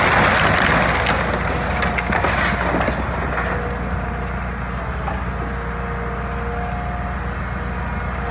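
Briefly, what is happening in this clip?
A Kobelco excavator's engine running, with a whine that dips and shifts in pitch as it works. The rotten timbers of an old barn crack and splinter under it.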